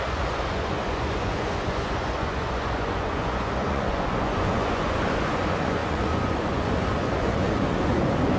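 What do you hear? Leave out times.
Heavy snow plow trucks passing close, their diesel engines running while the lowered front plow blades scrape the road and push slush aside in a steady rushing noise.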